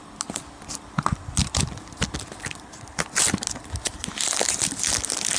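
Clear plastic shrink-wrap being picked at and peeled off a blind-box canister with a plastic lid: scattered sharp clicks and crackles at first, then continuous crinkling and tearing of the film from about three seconds in.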